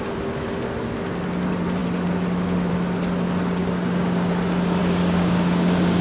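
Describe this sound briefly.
A steady vehicle-engine hum, low and even with a hissing haze over it.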